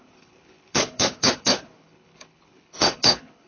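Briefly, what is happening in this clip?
Hammer blows on a flat nail punch, crimping a cable lug onto a battery cable. The lug is braced in an aluminum angle in a vise.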